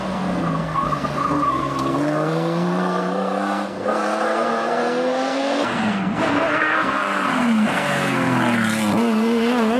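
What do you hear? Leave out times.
Porsche 911 rally cars' flat-six engines, a modern 997 GT3 and classic 911s one after another, revving hard up through the gears and dropping on lift-off and downshifts. The pitch climbs and falls again and again.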